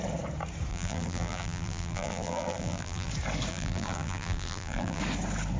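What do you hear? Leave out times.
American Bully growling through a mouthful of springpole rope as it tugs, in rough spells that come and go.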